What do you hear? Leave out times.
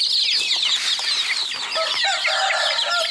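A penned flock of chickens calling, with constant, dense high-pitched peeping and cheeping.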